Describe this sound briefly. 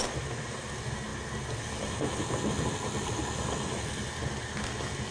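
KitchenAid Artisan tilt-head stand mixer running steadily with its paddle beating a stiff fondant and butter mixture.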